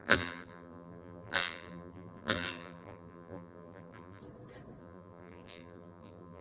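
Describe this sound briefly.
Metal spoon and fork clinking and scraping against a ceramic plate.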